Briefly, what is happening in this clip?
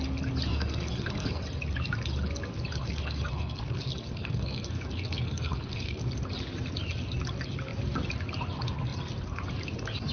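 Solar-powered floating fountain pump spraying a small jet of water that falls back into a bird bath: a steady patter of drops and small splashes on the water surface.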